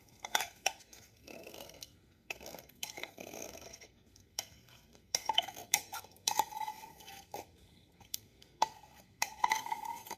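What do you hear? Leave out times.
A utensil scraping out the metal can of sweetened condensed milk over a glass mixing bowl: irregular bursts of scraping and clinks, some with a squeak.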